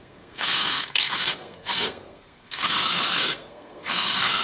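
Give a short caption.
Spray paint hissing in many short bursts as red paint is sprayed onto the steel helmet.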